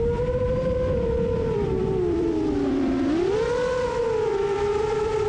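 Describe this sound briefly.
Emax Eco II 2806.5 brushless motors spinning 7-inch three-blade props on an FPV quadcopter: a loud, steady whine over a rumble of wind.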